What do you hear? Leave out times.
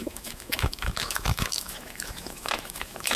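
Dog eating slowly from a bowl.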